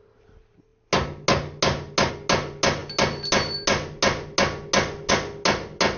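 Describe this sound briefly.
Hammer blows on an MGB's front suspension, knocking the damper arm free where it is caught in the bushes on its bolt, each blow ringing metallically. Three quick blows, a short pause.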